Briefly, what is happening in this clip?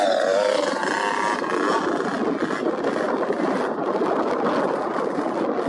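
Motocross dirt bike engine revving.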